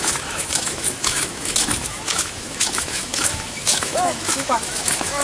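Footsteps on a gritty paved path, crisp steps at an even walking pace of about two a second, with faint voices in the background during the second half.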